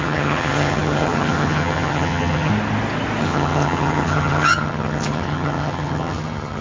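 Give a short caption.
Outdoor road traffic: a motor vehicle's engine running close by, a low steady rumble.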